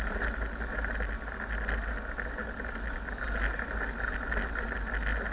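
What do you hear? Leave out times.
City bus driving along a road, heard from inside the driver's cab: a steady low engine and road rumble with a constant higher drone and occasional faint clicks.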